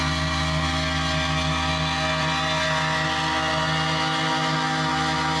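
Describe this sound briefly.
Loud, steady amplified drone: many held tones layered into a dense, buzzing wall of sound, played on an electric guitar laid flat and fed through effects pedals. It keeps going without a break or a beat.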